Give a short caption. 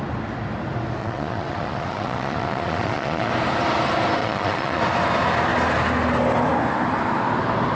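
Cars passing on a road, each one swelling and fading away.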